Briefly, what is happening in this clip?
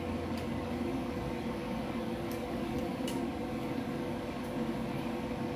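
Steady hum of kitchen machinery.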